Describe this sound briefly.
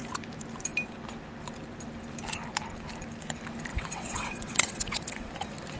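A 14-week-old blue bully puppy chewing and gnawing on a raw chicken leg: irregular wet clicks and crunches of its teeth on the meat and bone.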